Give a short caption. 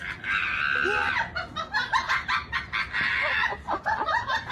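A person laughing hard in quick repeated bursts of breathy, rising and falling laughter.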